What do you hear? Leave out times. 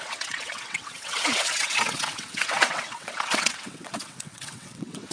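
Water splashing and sloshing in a plastic bucket as live catfish are tipped in from a woven basket and thrash about.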